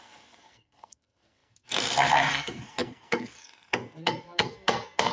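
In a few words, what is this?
power drill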